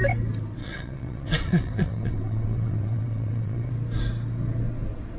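A 4x4's engine running at a steady low speed, with a few knocks and rattles from the vehicle jolting over the trail.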